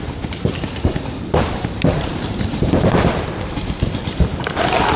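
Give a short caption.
Scattered paintball fire.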